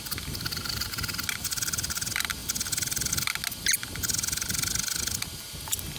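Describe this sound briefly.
Small hand file scraping lightly over the corners of a steel chuck key's square end, rounding them over so the key fits the chuck's socket. The scraping is faint, with scattered small clicks and ticks at irregular intervals.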